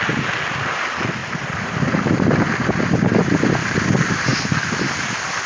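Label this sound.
wind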